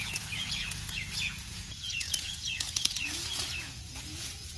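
Turnip leaves rustling as turnips are pulled up by hand, with a couple of sharper snaps about two and three seconds in. Small birds chirp in short runs in the background over a steady low rumble.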